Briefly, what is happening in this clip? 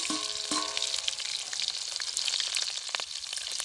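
Chopped onion and garlic hitting hot oil in a karahi (wok) over a wood fire.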